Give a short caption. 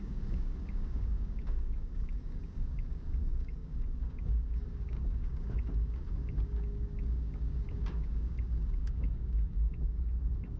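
Car driving on a wet road, heard from inside the cabin: a steady low rumble of engine and tyres.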